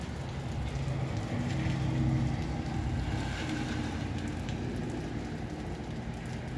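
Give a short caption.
Steady rain falling, with water dripping off the roof eaves.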